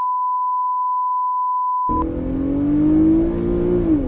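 A steady test-tone beep cuts off about two seconds in. It gives way to an Infiniti G37's VQ V6, fitted with a cold air intake and modified exhaust, pulling hard from inside the cabin. The engine pitch climbs, then drops sharply near the end as a paddle-shifted upshift goes through.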